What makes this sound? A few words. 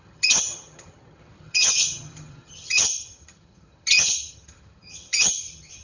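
lovebird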